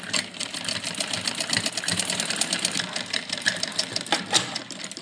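Domestic straight-stitch sewing machine running at a steady speed, its needle mechanism giving a rapid, even clatter as it stitches a seam through cloth, stopping near the end.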